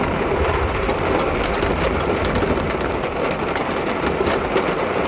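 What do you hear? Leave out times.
Rain falling steadily against a window pane, with many small drop ticks over a steady hiss. A few low rumbles rise under it.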